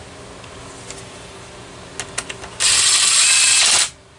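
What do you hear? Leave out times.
Cordless drill driving screws into a Homelite 330 chainsaw's housing.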